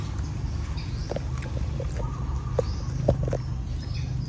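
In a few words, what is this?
ambience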